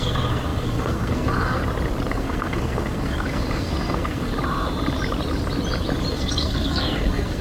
outside Nottington Church mid day early spring
Dorset, UK, 27 February 2011